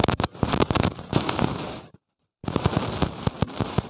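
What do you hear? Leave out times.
Harsh, dense crackling noise from a lavalier microphone recording, cut by several sudden dropouts to complete silence.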